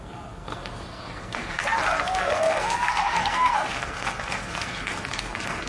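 A small group of spectators clapping as a tennis point is won, starting about one and a half seconds in, with a voice calling out over the first couple of seconds of the clapping.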